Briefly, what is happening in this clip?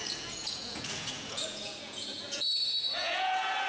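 Live basketball game sound in a gymnasium: the ball bouncing on the court, sharp knocks and clicks, and players' and benches' voices calling out, echoing in the hall.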